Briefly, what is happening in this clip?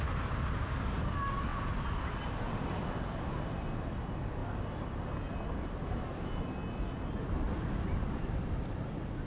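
Steady outdoor city street ambience: road traffic noise with faint voices of passers-by.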